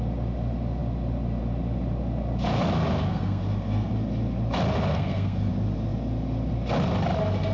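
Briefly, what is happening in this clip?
Large truck-mounted wood chipper running under heavy load as a whole tree trunk is chipped.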